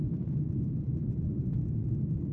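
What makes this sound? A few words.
airliner cabin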